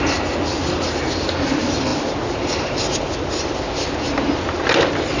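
Eggs being handled: faint rubbing and light clicks of shells, with one sharp knock about four and a half seconds in.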